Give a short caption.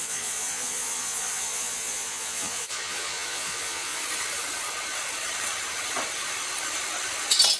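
Jointer-planer motor humming steadily while a rough tree-trunk log is pushed over its cutterhead, each of several passes bringing a burst of planing noise.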